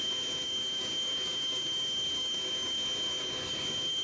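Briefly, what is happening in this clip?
Cabin noise inside a CH-46E Sea Knight in flight, from its twin turboshaft engines and rotor drive.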